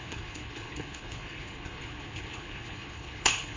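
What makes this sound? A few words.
clicks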